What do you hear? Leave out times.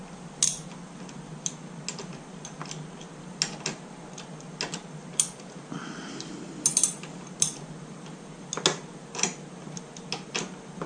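Socket ratchet clicking as bolts are turned.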